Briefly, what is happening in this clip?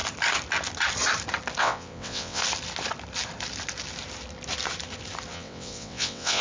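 Craft knife scoring and slicing open a kraft-paper padded bubble mailer, with paper crinkling and tearing as it is cut and pulled open. The sound comes in scratchy bursts of short rustles and rips, densest in a few clusters.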